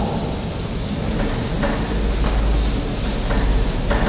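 Blackboard duster rubbing chalk off a blackboard: quiet wiping strokes, a few of them faintly marked.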